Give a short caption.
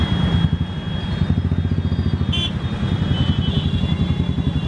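Several motorcycle engines running close by in a crowd of waiting bikes, a steady rapid putter.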